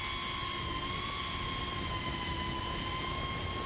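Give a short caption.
Brushless motors and propellers of a 150mm FPV quadcopter, heard through its onboard GoPro, whining steadily with a pitch that shifts with throttle.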